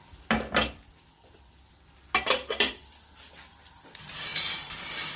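Two short rounds of kitchen clatter, a ceramic butter dish and utensils knocking, about half a second and two and a half seconds in. From about four seconds in, macaroni and a lump of butter begin sizzling as they fry in a frying pan and are stirred with a spatula.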